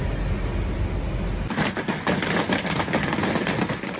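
A steady low rumble and hiss, then about two seconds in a dense, irregular clatter of many small hits as heavy hail pelts the ground.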